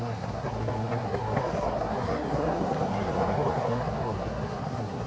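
Four or five quick, faint raps on a door about a second in. Under them a passing vehicle's rushing noise swells to a peak and fades, over a steady low hum.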